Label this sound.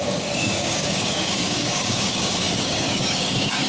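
workshop machinery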